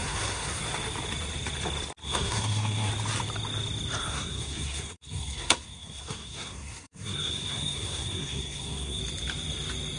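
Outdoor night ambience: a steady high-pitched whine over a low rumble, cut off briefly three times, with a single sharp click a little after the middle.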